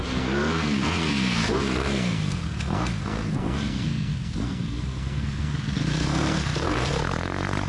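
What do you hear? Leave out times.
Dirt bike engines revving as several riders pass close by one after another, each engine note climbing and dropping as it goes past.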